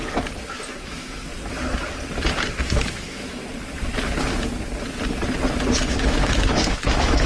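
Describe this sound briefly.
Mountain bike descending a dirt singletrack at speed: tyres rolling over dirt and roots, with a string of knocks and rattles from the bike over the bumps, over a low rumble of wind on the microphone.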